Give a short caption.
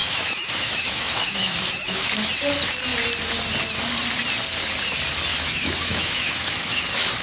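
A crowd of day-old quail chicks peeping together.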